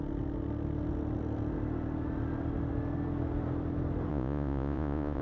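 ATV engine running under way at a steady, even pitch.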